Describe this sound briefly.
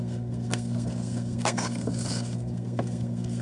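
Laser-perforated paper being folded and creased by hand along its perforated lines: a few scattered sharp crinkles and snaps of the paper over a steady low hum.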